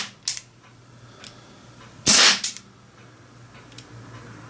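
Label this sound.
air pistol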